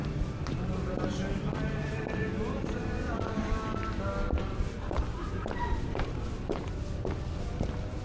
old town, Ljubljana - walking, at night